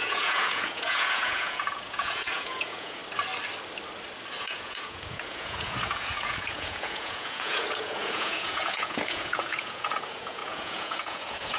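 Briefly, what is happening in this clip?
Wooden spoon stirring a steaming stainless-steel saucepan of sodium hydroxide dissolving in water, with a soft sizzling bubble and occasional light clicks of the spoon against the pan. The lye's exothermic dissolving is heating the water toward the boil.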